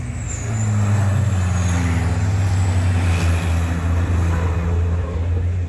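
Racing trucks' turbocharged diesel engines running hard as the trucks go by. The sound swells about a second in and then holds loud and steady.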